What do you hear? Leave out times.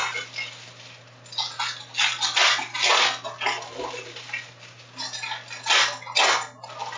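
Foil wrappers of Topps Chrome trading-card packs crinkling and cards being flipped and shuffled by hand, in irregular bursts of crackly rustling, over a faint steady low hum.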